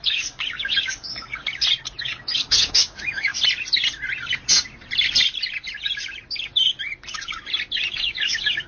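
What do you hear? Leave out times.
Budgerigars chattering and warbling in a dense, unbroken stream of quick chirps, clicks and sharp squawks: the busy flock chatter played to caged budgies to encourage breeding.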